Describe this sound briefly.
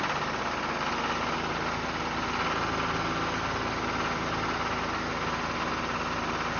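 Engine running loudly and steadily, with a rapid even knocking pulse.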